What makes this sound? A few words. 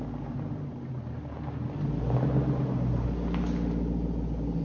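car engine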